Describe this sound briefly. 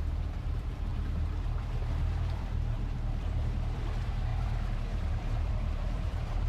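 A fishing boat's engine running steadily at low speed, a low hum under an even hiss of water.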